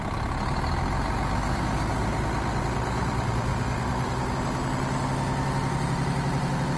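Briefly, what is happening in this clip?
A 2007 Cummins ISM 10.8-litre inline-six diesel running at idle with a steady clatter.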